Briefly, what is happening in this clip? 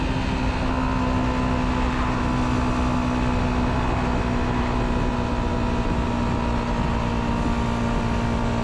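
Tuned 125cc motorbike engine, with modified intake and exhaust and advanced ignition, running steadily at cruising speed along with wind and road rush. Its pitch sinks slightly and slowly over the stretch.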